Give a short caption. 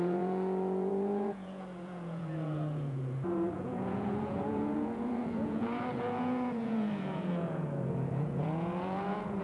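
Formula Ford single-seater's engine revving up and dropping back several times as the car accelerates and slows through tight slalom turns.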